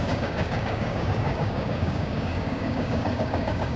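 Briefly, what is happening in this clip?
Union Pacific double-stack container train rolling past at steady speed, the continuous rumble and rattle of its cars on the rails.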